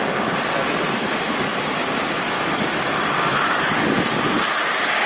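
Wind blowing across the camera microphone: a steady rushing noise that grows a little stronger near the end.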